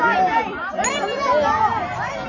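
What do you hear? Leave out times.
Many children's voices chattering and calling out at once, overlapping with no break.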